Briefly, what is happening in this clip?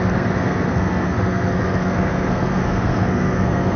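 Tata Manza's 1.4-litre Safire 90 four-cylinder petrol engine droning at high revs, near 5,500 rpm, while the car holds about 150–160 km/h close to its top speed. It is heard inside the cabin, mixed with wind and road noise. The pitch stays steady throughout.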